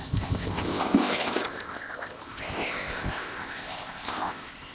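Wind and surf noise on a phone microphone, with irregular low handling bumps and a faint steady low hum that drops out for about two seconds midway.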